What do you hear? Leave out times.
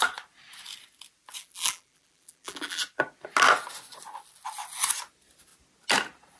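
Product packaging being torn open and handled: irregular tearing and rustling with short sharp knocks and clicks.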